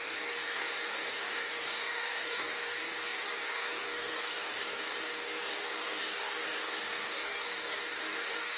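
9x20 benchtop CNC metal lathe running, its spindle turning a bracket spacer while a carbide insert cuts it: a steady hum with an even hiss.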